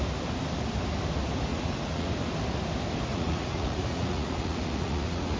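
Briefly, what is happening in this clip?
Small waterfall spilling over a rock ledge into a pool: a steady, even rush of falling water.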